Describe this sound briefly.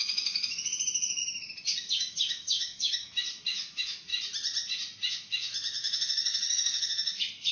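Long-tailed shrike (cendet) singing loudly.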